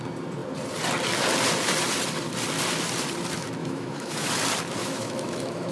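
Tissue paper rustling and crinkling as hands dig through it and lift out a paper card, in two spells: a longer one starting about half a second in and a short one about four and a half seconds in.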